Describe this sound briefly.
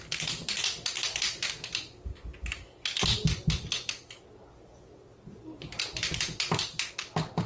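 Blue marker scribbling back and forth on paper in quick scratchy strokes.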